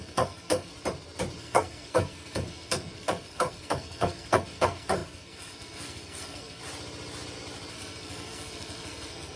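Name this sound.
hammer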